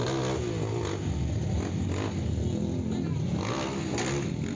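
Engines of off-road vehicles running and revving, several at once, their pitch rising and falling.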